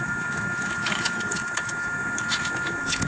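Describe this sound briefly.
Paper masking tape crackling and clicking as it is pressed and smoothed around a headlight lens by hand, in scattered short sharp bursts. A faint steady high whine runs underneath.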